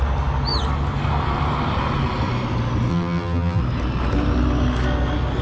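Boat's outboard motor idling steadily, with a short high falling chirp about half a second in.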